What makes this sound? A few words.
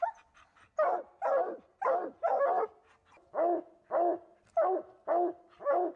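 dog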